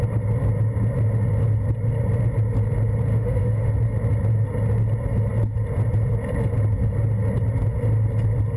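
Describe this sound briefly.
Steady rumble and wind noise of a bicycle riding over wet pavement, picked up through a handlebar-mounted action camera's housing, with road traffic alongside. It runs loud and unchanged throughout.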